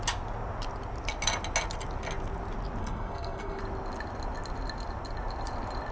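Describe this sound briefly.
Spoon clinking and scraping against a small glass bowl while eating.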